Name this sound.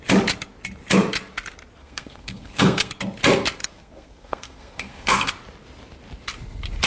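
stapler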